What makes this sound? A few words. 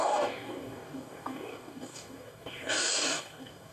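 breathing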